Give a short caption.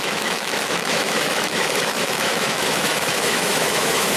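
Steam train hauled by two GWR 0-6-0 pannier tank locomotives passing under a bridge in heavy rain.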